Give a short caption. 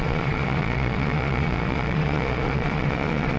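Drone's electric motors and propellers buzzing loudly right by the onboard camera's microphone, a steady hum whose pitch wavers with the throttle.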